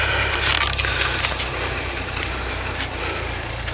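Gloved fingers scratching and digging in loose soil to work a buried stone adze free. The sound is faint and crackly, with a few small clicks, over a steady low hum.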